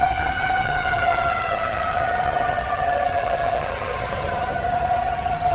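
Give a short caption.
Outdoor tornado warning siren sounding during a test.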